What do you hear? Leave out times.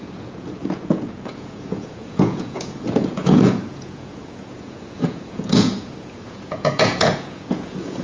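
Cardboard box and clear plastic packaging being handled: scissors cutting, the box being slid out of its sleeve, with scattered knocks, scrapes and rustles.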